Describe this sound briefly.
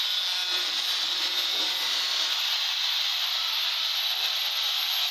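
A loud, steady hiss that stays even throughout.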